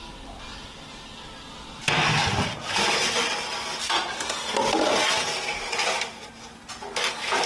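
A metal baking tray and wire rack clattering as they are handled on a stone counter. A sharp clank comes about one and a half seconds in, followed by several knocks and scrapes of metal.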